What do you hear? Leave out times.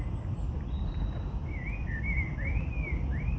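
Steady low outdoor background noise.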